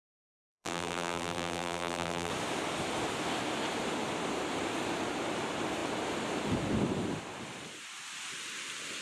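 Heavy sea surf breaking and churning against volcanic rock, with wind buffeting the microphone. It starts abruptly about half a second in, swells loudest with a low rumble about six and a half seconds in, then eases.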